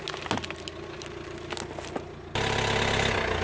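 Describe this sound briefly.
A car tyre rolling over and crushing objects in a run of short clips, with the car's engine idling underneath.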